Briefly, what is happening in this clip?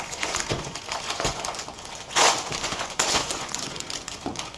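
Plastic packaging crinkling and rustling as a rolled diamond painting canvas is handled and unrolled, in irregular spurts with a few louder crackles.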